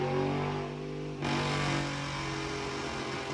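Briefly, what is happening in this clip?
GMC Yukon's 4.8-litre V8 with a straight-piped catback exhaust running on a chassis dyno.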